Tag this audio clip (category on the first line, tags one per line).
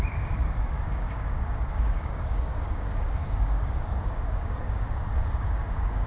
Soundscapes > Nature
raspberry-pi
alice-holt-forest
phenological-recording
meadow
natural-soundscape
field-recording
nature
soundscape